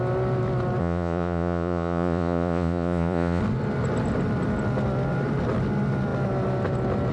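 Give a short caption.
Old Jeep Cherokee (XJ) driving up a dirt road, heard from inside the cab: the engine runs at a steady, even pitch that wavers slightly, over tyre and road rumble.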